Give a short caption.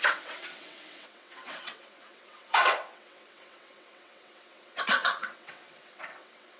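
A kitchen knife cutting tomatoes and bell pepper on a bamboo cutting board, with irregular single knocks of the blade on the wood.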